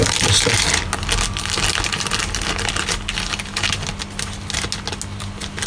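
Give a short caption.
Thin clear plastic packaging crinkling as it is handled and opened to take out a replacement phone screen.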